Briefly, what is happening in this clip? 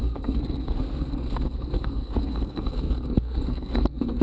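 Mountain bike rolling over a gravel trail, with tyres crunching on stones and the bike rattling in frequent short clicks, under heavy wind buffeting on the action camera's microphone.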